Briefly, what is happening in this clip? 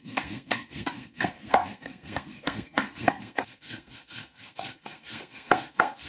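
Hand saw cutting wood with rapid back-and-forth strokes, mixed with sharp chops of a machete into wood.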